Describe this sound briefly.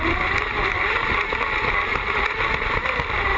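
Carcross buggy's motorcycle-type engine running at high revs, heard from on board the car. The revs fall away and climb back several times as the buggy goes through corners.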